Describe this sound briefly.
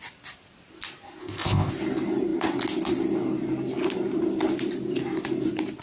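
Clear plastic wrapping crinkling and crackling as it is worked loose and peeled off a small notebook by hand.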